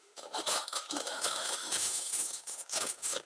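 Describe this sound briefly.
Kitchen food-prep handling sounds.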